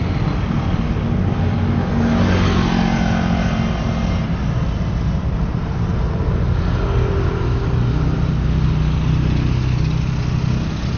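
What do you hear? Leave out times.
Road traffic going by: motor scooters and cars passing.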